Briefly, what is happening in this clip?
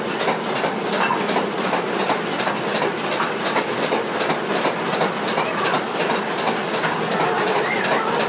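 Ride train running on its track, its wheels clattering steadily over the rails.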